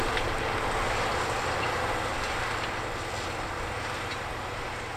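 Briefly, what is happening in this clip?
Case IH Quadtrac 540 tracked tractor's diesel engine running steadily under load, with the noise of the towed subsoiler and disc harrow working the soil.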